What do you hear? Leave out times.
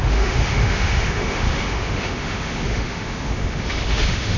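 Wind buffeting the microphone while cycling, a loud uneven low rumble, over the tyre noise of bicycles rolling on a brick-paved path.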